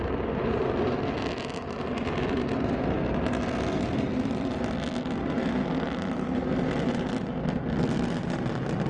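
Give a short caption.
Soyuz-FG rocket engines at liftoff and during the climb, heard from afar as a loud, continuous rumbling roar.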